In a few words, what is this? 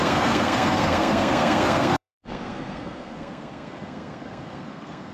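stream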